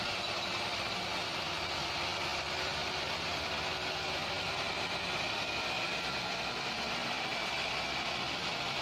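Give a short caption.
Several tractor diesel engines (Massey Ferguson and Belarus) running together under heavy load as they tow a combine harvester stuck in mud on a chain.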